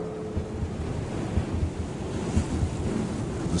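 Steady rushing noise of the open sea, with an irregular low rumble underneath.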